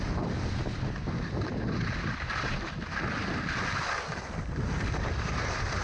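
Wind rushing over the helmet camera's microphone as skis turn and scrape down firm, wind-packed snow at speed, with a louder hissing stretch of edge scrape in the middle.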